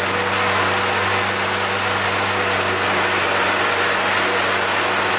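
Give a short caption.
Vehicle engine running steadily under way, heard from inside the cab as an even drone over road noise.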